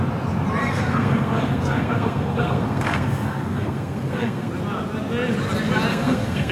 Maastricht, Pays-Bas - The bells ringing hour
The bells of the Sint-Servaasbasiliek, the cathedral of Maastricht.
Maastricht, Netherlands, 20 October 2018